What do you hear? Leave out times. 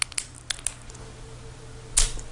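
ASMR-style sounds made right at a microphone: a quick run of sharp clicks.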